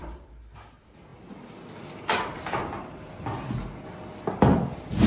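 Several knocks and clatters from objects being handled, beginning about two and a half seconds in; the loudest two come near the end.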